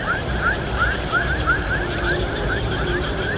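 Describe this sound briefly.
Insect chorus in wetland vegetation.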